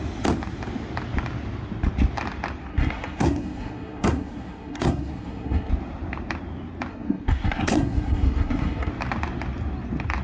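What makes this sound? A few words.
fireworks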